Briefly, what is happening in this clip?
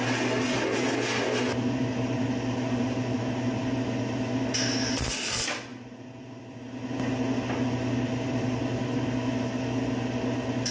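MIG welder laying short welds on a sheet-metal fender patch panel.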